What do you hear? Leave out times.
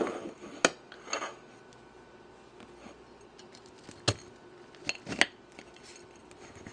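A metal cake server clinking and scraping on a glass plate, and the crisp, flaky pastry layers of a Napoleon cake crunching as they are cut and pulled apart.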